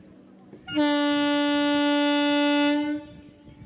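Horn of an Indian Railways EMU local train sounding one long, steady blast of about two seconds, starting about a second in, as the train pulls out of the station.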